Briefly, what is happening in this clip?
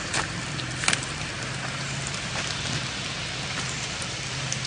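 Steady rain falling on wet ground and stones, a continuous hiss with scattered sharper taps of single drops.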